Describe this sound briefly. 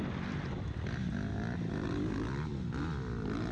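Motocross bike engine revving hard and easing off again and again as the rider accelerates, shifts and backs off around a dirt track.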